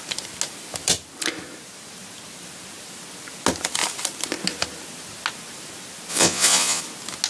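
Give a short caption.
A knife blade cutting around the top of a plastic jug water-filter cartridge. There are irregular sharp cracks and clicks as the plastic gives way, with faint scraping between them.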